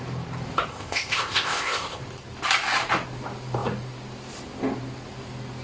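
Unboxing handling: a cardboard box being opened and a bagged PoE adapter with its power cord pulled out and set down on a wooden desk, a run of irregular rustles and knocks. A steady low hum runs underneath.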